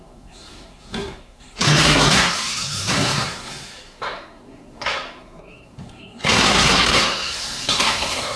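Workshop gear being shifted and handled: two loud scraping clatters, about one and a half and six seconds in, each trailing off over a second, with lighter knocks between.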